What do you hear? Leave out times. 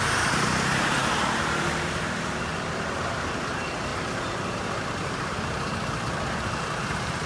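Street traffic: motor scooters and cars passing one after another, engines running over a steady road noise, with swells as each passes.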